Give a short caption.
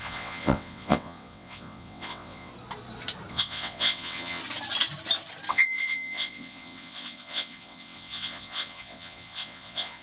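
Hand laundry at a cast-iron hand water pump: water splashing and sloshing in a plastic basin as clothes are scrubbed, and water gushing from the pump spout into the basin while the handle is worked, with many short sharp clanks and knocks.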